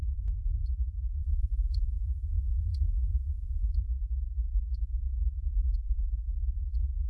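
A clock ticking evenly once a second over a low, steady rumble.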